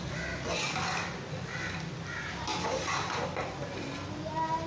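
Long metal ladle scraping and clanking against a wide metal pot as mutton and spinach curry is stirred and fried, in irregular bunches of strokes. The clatter comes at the frying-off stage, with the cooking water almost dried.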